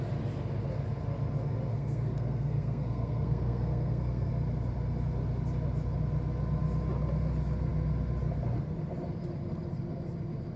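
City bus driving, heard from inside the passenger cabin: a steady low drone with road noise, which eases off about nine seconds in.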